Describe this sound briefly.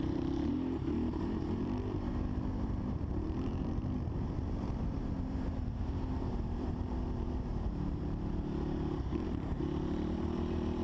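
Engine of an off-road machine in the sand dunes, run hard and revving up and down over and over as it climbs and crests the dunes. Heavy rumble and wind noise on the rider's camera sit under the engine the whole time.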